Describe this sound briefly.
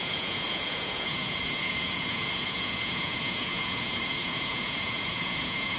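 F-15E Strike Eagle twin jet engines running on the ramp: a steady high turbine whine over a rushing roar.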